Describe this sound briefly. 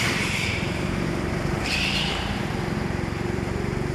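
Four-stroke petrol go-kart engine running under throttle, heard from the driver's seat.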